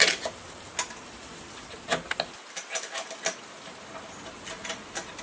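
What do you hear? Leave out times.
Light, irregular clicks and taps of small metal and plastic engine parts being fitted together by hand on a gasoline generator engine.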